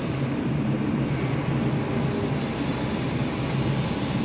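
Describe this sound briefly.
JCB backhoe loader's diesel engine running steadily.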